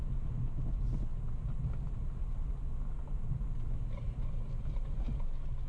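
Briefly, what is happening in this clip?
Toyota FJ Cruiser's V6 engine and drivetrain droning steadily inside the cab as it creeps along a dirt forest track.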